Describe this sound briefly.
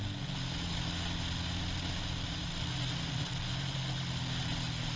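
Motorcycle engine running while riding, heard with the wind rushing past.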